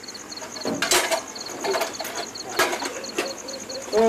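Crickets chirping in a steady pulsing rhythm, with a few sharp knocks and clatters over it, the loudest about a second in.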